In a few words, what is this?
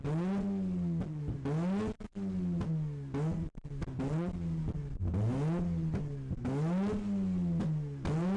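rotary engine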